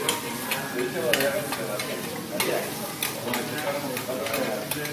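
Food sizzling on a hot teppanyaki griddle, with metal spatulas scraping and clicking against the steel plate in irregular sharp strikes.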